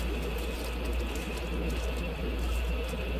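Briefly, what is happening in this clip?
Adhesive vinyl being picked and peeled off its paper backing with a weeding tool, giving scattered small clicks and crackles over a steady low rumble.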